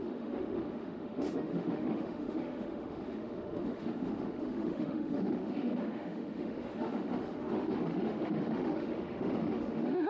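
London Underground S Stock walk-through train running, heard from inside the carriage: a steady rumble with wheel-on-rail noise, and a single sharp click about a second in.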